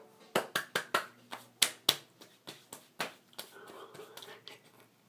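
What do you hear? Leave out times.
Hands slapping aftershave onto freshly shaved skin.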